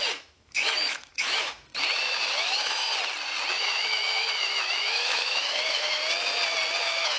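Cordless drill turning a manual ceramic-burr coffee grinder: three short bursts, then running steadily from about one and a half seconds in, grinding the beans. Its whine wavers a little in pitch.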